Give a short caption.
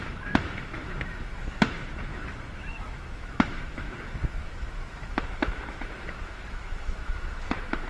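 Aerial fireworks shells bursting overhead: about ten sharp bangs at uneven intervals, some in quick pairs, over a low steady rumble.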